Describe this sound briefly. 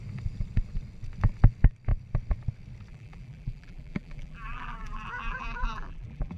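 Kona Process 153 mountain bike ridden fast over rough dirt and gravel, picked up by a camera on its handlebars: a steady rumble of tyres and wind, with a stream of sharp rattles and knocks from the bike bouncing over the ground.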